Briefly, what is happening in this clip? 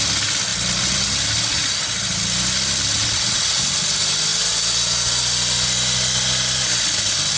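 Honda Z360's 356 cc twin-carburettor straight-twin engine running at a steady idle.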